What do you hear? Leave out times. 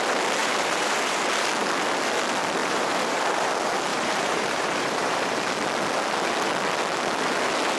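Wind noise from the airflow over a wingsuit pilot's body-mounted camera in full flight: a loud, steady, unbroken rush.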